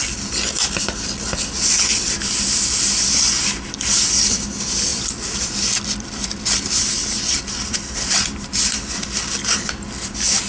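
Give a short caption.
Fingernails scratching and tracing over the paper wrapper of a bar of soap: a continuous, uneven scraping hiss with brief pauses.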